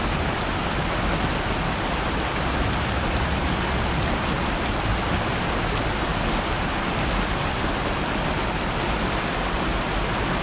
양재천, 장마철 비온 뒤 물이 불었을 때의 소리.
Yangjaecheon Stream, monsoon season. flowing water